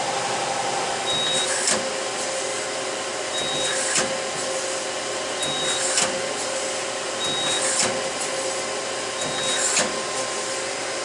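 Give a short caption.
Steady machine hum with several steady tones.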